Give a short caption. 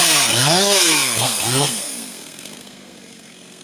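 Stihl chainsaw idling.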